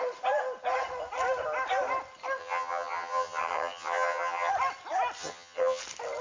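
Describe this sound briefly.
A pack of beagles baying while running a rabbit's scent trail, several hounds giving voice at once in a continuous, overlapping chorus.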